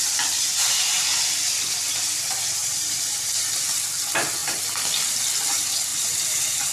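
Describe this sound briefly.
Sun-dried salted fish frying in hot oil in a frying pan, a steady sizzling hiss, with light taps of chopsticks turning the fish against the pan.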